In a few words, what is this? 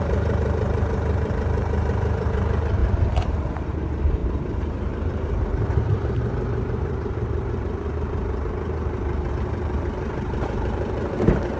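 truck engine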